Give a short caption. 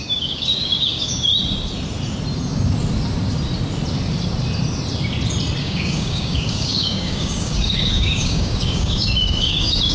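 Small birds chirping and calling over a low steady outdoor rumble.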